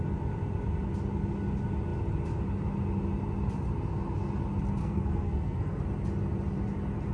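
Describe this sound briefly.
Airliner engines heard from inside the passenger cabin: a loud, steady rumble with a low droning hum.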